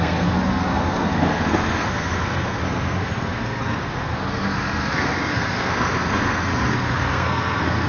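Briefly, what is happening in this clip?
Road traffic noise.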